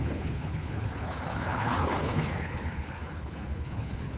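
Road traffic on a multi-lane city street: a steady rumble and hiss of passing vehicles, swelling about two seconds in as one goes by close.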